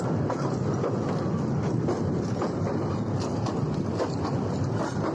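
Passenger train running over a bridge, heard from an open door or window of the carriage: a steady loud rumble of wheels on rail with frequent sharp clicks and clatter.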